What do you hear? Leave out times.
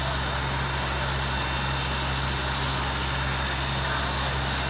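Fire engine's diesel engine running steadily while driving its water pump: a constant low drone with a steady hiss over it.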